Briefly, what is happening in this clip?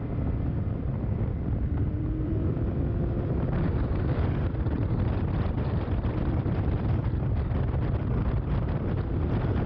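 Can-Am Maverick X3 Turbo side-by-side running at speed on a dirt road: a steady engine drone under heavy wind buffeting on the microphone.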